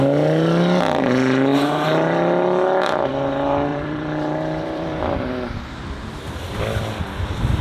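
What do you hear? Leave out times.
A car accelerating hard away.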